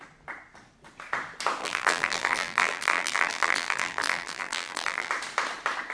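Audience applause: a few scattered claps at first, building into dense, steady clapping about a second in.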